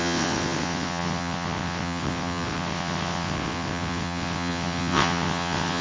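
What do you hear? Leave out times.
Steady road traffic of motorcycles and cars passing close by.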